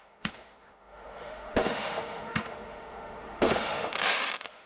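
Samurai multi-shot firework cake firing shells in the air: sharp bangs, the two loudest about two and three and a half seconds in, each followed by about a second of hissing noise, with two lighter pops between.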